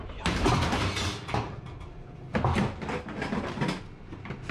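Ceiling boards cracking, crashing and scraping as a person breaks through a ceiling, in several loud, rough bursts.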